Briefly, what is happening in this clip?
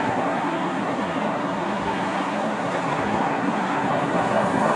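Road traffic passing.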